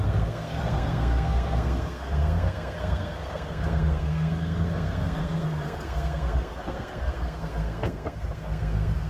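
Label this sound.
ship engine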